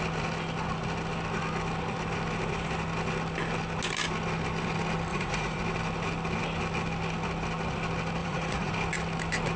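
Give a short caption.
A steady low hum with a few brief, scattered clicks and light clinks.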